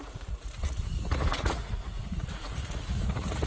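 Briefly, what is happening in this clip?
Mountain bike rolling fast down a rocky, loose dirt trail: a steady low rumble of tyres and trail noise, with scattered knocks and rattles from the bike as it runs over rocks.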